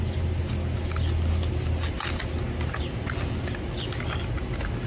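A cardboard Pocky box being opened by hand: a run of small clicks and crinkles, with a cluster of sharper snaps a little over two seconds in.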